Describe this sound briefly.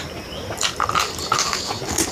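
Close-up eating sounds of a meal of rice and mutton curry eaten by hand: fingers mixing rice on a steel plate and mouthfuls being chewed.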